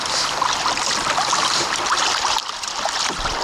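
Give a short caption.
Kayak on moving river water: a double-bladed paddle dipping and pulling in irregular splashy strokes over a steady rush of flowing water around the hull.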